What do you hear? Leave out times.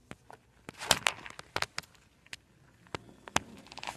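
Handling noise: a phone's microphone rubbing and knocking against a knit sweater as it is held against the body.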